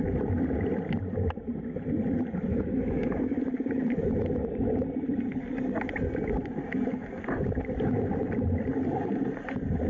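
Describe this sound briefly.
Underwater rumble and gurgling of air bubbling out of a diver's surface-fed bubble helmet, heard through a camera's underwater housing.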